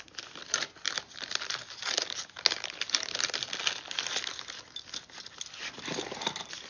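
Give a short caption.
Small clear plastic bag of metal alligator clips crinkling in irregular crackles as it is handled and worked open.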